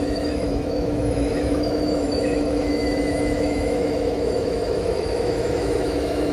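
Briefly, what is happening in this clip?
Radio-controlled Liebherr 954 excavator model running with a steady mechanical whine.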